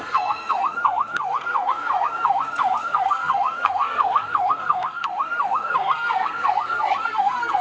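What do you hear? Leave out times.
Police vehicle siren on the yelp setting: a loud, quick, repeated rising-and-falling wail that keeps going without a break.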